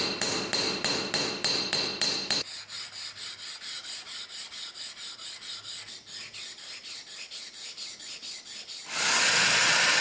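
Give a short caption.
A small hammer peening copper pins in a brass knife handle scale on a steel vise anvil.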